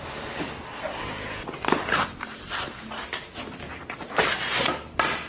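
Utility knife slitting the cardboard of a flat-pack box, a continuous scraping cut, then the cardboard flap pulled open with several sharp rustles and knocks as the box is handled.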